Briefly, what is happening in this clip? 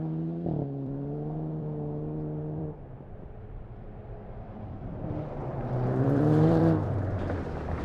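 Jaguar F-TYPE Convertible rally car driven hard on loose gravel: the engine revs up and drops back again and again as it goes through the gears, with gravel hissing and spraying under the tyres.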